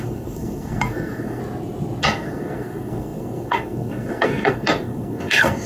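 A metal spoon tapping and scraping against a glass bowl of thick waffle batter while scooping it out, in about nine separate clinks that come closer together in the second half and are loudest about five and a half seconds in.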